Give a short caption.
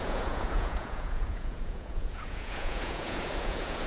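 Waves breaking on a shingle beach.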